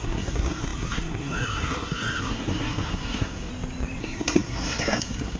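Abu Garcia spinning reel being cranked to bring in a 15 g spoon: a gear whir whose pitch rises as the winding speeds up, with a few sharp clicks near the end.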